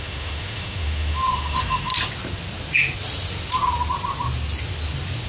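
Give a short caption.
Birds calling.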